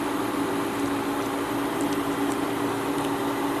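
Spray booth fan running with a steady hum, while masking tape is peeled off a painted plastic model part, giving a few faint ticks.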